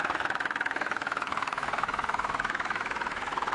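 Light helicopter hovering low as it comes in to land, its main rotor blades beating in a fast, even chop.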